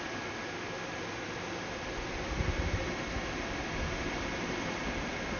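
A pair of electric radiator fans running steadily: an even rush of moving air with a faint steady whine.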